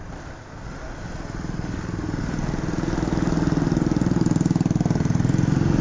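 A motor vehicle's engine running with fast, even firing pulses over road and wind noise, growing steadily louder.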